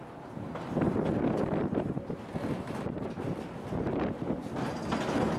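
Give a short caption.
Streetcar running on rails with a steady rumble.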